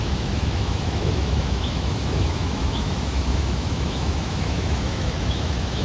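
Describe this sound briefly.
Steady outdoor background noise, heaviest in the low rumble, with faint short high chirps now and then.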